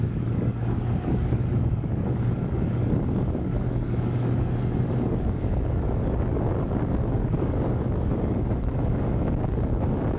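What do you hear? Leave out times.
Outboard motor driving an inflatable boat at speed, a steady low engine drone under heavy wind buffeting on the microphone.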